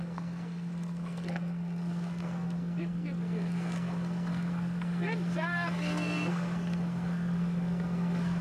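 Steady low drone of a boat motor running, with wind and water noise, and a child's brief high-pitched voice about five and a half seconds in.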